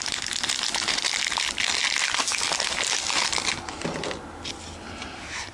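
Foil Yu-Gi-Oh booster pack wrapper crinkling in the fingers as it is opened, a dense run of fine crackles that dies down to quieter handling about four seconds in.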